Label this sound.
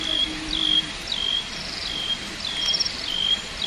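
bird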